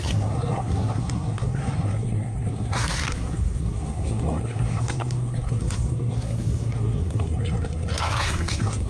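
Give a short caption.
Shallow paddy water splashing and sloshing in a handful of separate bursts as someone wades through a flooded rice field, over a steady low rumble.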